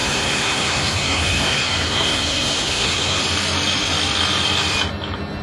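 A small wheeled robot's electric drive motors and gears running with a steady high whine as it carries out a commanded move of set angle and length. The whine cuts off suddenly a little after four and a half seconds in, when the move ends.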